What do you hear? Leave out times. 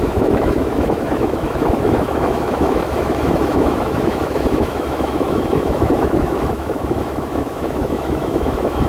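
Steady rush of wind buffeting the microphone while moving along a road, with a vehicle's engine running underneath.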